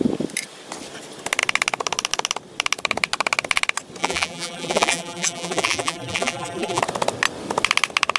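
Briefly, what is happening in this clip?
Heavy cleaver chopping fast on a round wooden chopping block, mincing raw red meat.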